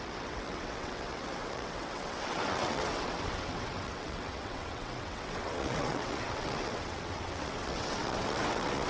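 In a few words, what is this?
ocean waves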